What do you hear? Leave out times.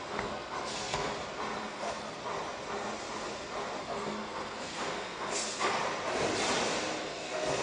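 Loud continuous mechanical noise of workshop machinery.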